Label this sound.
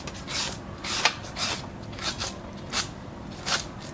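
vegetable shredder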